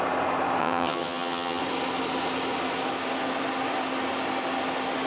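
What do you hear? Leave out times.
Cabin noise of a Cessna 208B Caravan in level cruise: the single turboprop engine and propeller running steadily, a constant hum under a broad, even rush of engine and air noise.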